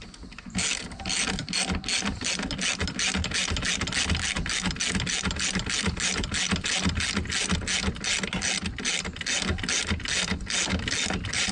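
Hand ratchet wrench clicking steadily, about four clicks a second, as a bolt on a boat-seat pedestal mount is driven in. The clicking starts about half a second in.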